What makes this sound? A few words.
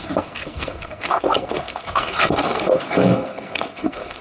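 animal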